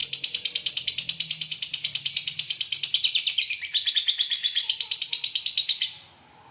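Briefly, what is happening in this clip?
Fischer's lovebird giving its long "ngekek" chatter.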